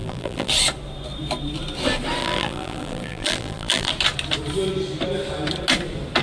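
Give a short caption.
Badminton racket stringing machine at work: irregular sharp clicks and snaps as the string clamps are set and released, with a few short rasping pulls of string through the frame.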